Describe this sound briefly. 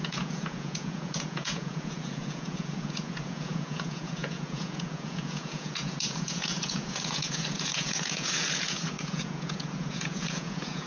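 Thin plastic takeout bag crinkling and rustling as it is untied from around a delivery food bowl, in bursts.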